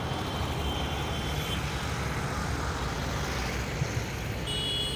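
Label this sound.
tractor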